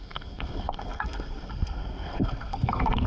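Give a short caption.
Underwater sound picked up through a diving camera's housing. First come scattered sharp clicks and knocks.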